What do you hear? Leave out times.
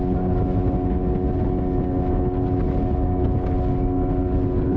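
Outboard motor of a small fishing boat running at a steady cruising speed, with wind buffeting the microphone.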